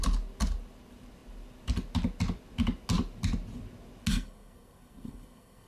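Computer keyboard keystrokes, short clicks in small irregular groups, with one louder keystroke a little after four seconds in.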